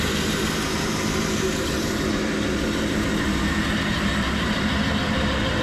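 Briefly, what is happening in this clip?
Delta 28-651 20-inch vertical band saw running at speed, its single-phase motor, belt drive and band wheels giving a steady hum.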